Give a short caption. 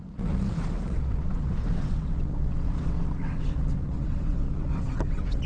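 Sea-Doo jet ski engine running under way, with water rushing past the hull.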